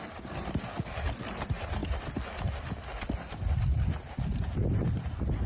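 Hoofbeats of a ridden Andalusian stallion on sand arena footing, a continuous run of muffled thuds, with a few louder low thumps about four and five seconds in.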